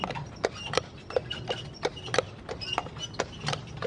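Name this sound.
horse hooves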